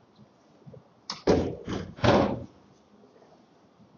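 A quick run of about four thumps and knocks, loudest near the middle, with quiet room tone before and after.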